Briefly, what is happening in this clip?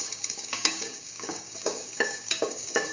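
Chopped onion and shallots sizzling in hot oil in a pan, with a spatula scraping and knocking against the pan many times as they are stirred.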